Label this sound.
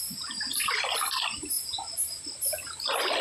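water splashing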